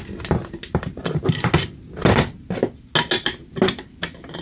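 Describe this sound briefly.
Steel and wooden parts of an AK-pattern rifle kit being handled and set down on a wooden workbench: irregular clicks, clacks and short scrapes.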